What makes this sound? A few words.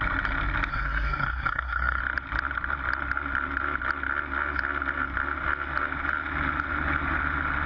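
kart engine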